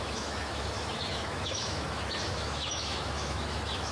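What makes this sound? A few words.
bird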